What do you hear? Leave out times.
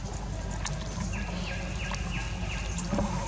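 Animal calls.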